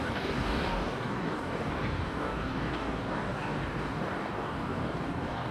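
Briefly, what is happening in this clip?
Steady city street traffic noise around trams and a box delivery truck moving close by.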